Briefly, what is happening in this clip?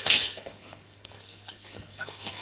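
A dog panting and mouthing a small red squeaky hedgehog toy.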